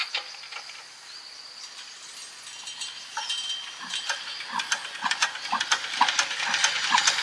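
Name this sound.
mechanism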